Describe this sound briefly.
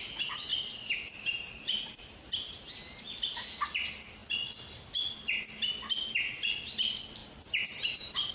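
Birds chirping: a dense chorus of many short, high calls overlapping throughout.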